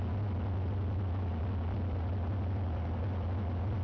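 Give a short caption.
Sprint car's V8 engine running steadily at low revs, loud from an onboard camera in the cockpit.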